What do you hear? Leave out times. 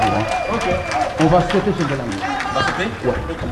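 Audience clapping and cheering, fading out steadily.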